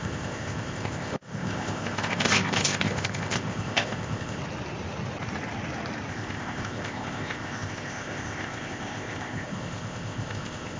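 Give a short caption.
Steady rushing of a fast river.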